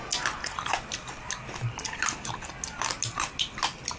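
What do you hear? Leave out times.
A person biting into a large round frozen fruit and chewing it crunchily, with many small crackles between bites.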